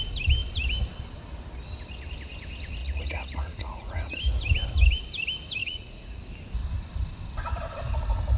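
Wild turkey gobbling three times, near the start, about four and a half seconds in and near the end, each gobble a quick rattling run of notes. A low rumble runs underneath.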